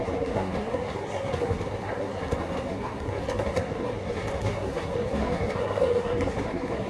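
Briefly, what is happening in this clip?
Passenger train rolling steadily along the track: continuous rumble and clickety-clack of the car's wheels on the rails, heard from inside an open-sided passenger car.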